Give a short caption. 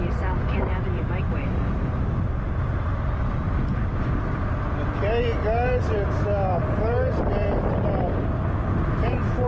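Steady wind and road noise of riding an e-bike alongside traffic.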